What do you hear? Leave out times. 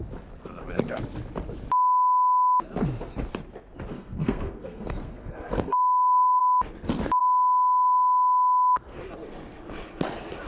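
Censor bleep.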